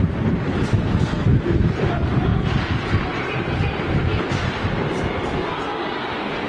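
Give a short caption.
Loud, steady rumbling noise of a handheld camera's microphone being carried at a run, with scattered sharp knocks of footfalls and handling.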